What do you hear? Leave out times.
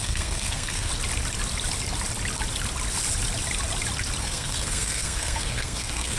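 A small creek running, a steady trickling wash of water.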